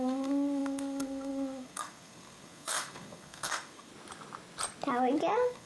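A person hums one steady note for nearly two seconds, then come a few sharp clicks of coins and small toy pieces being handled, the loudest about halfway through.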